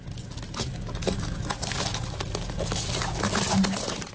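Car tyre rolling over and crushing a row of eggs covered in small plastic caps: a dense, continuous run of cracks and crunches lasting about four seconds, over a steady low rumble from the car.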